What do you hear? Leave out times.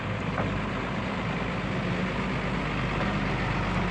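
Cargo truck's diesel engine running steadily at low revs as the truck passes close by.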